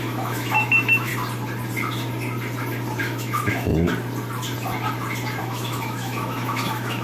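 GoPro Hero 5 Black action camera giving three quick high beeps as it powers on. A low steady hum runs underneath.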